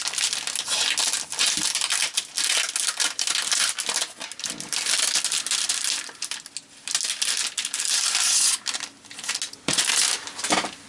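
Sticker sheets and their packaging rustling and crinkling as they are handled and sorted, in irregular bursts with a short pause about two-thirds of the way through.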